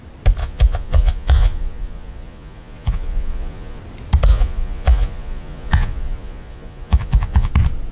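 Computer keyboard keystrokes typing in uneven runs: a quick burst of clicks, a few single taps spaced a second or so apart, then another quick burst near the end.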